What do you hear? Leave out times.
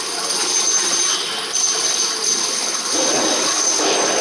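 Forge-shop machinery noise around a hydraulic forging hammer.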